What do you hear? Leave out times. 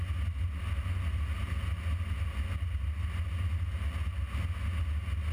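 Motorcycle riding steadily at speed, its engine drone buried in a heavy, even rumble of wind on the bike-mounted microphone.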